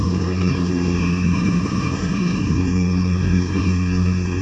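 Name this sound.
engine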